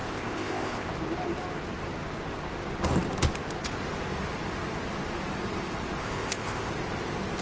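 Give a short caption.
Light handling sounds of a ribbon being tied onto a teddy bear bouquet: scattered small clicks and rustles over a steady hiss.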